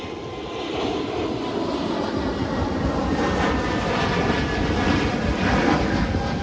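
A steady engine drone with a few faint steady tones in it. It swells louder from about a second in and eases off near the end.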